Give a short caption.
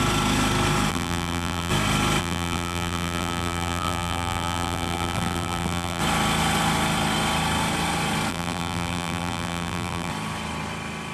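25-horsepower outboard motor pushing a small boat along at a steady speed.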